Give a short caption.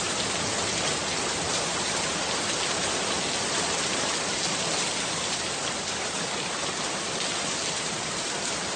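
A steady, even hiss that sounds like rain, with a few faint ticks scattered through it.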